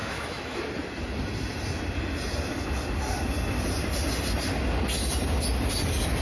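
Freight cars rolling past at track side, a lumber-loaded centerbeam flatcar and then autorack cars: a steady low rumble of steel wheels on the rails. The sound grows louder and brighter about four and a half seconds in.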